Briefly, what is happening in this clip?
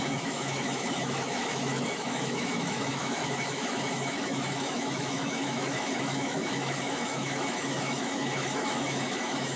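Large vertical band sawmill running steadily and sawing bengkirai hardwood logs into boards.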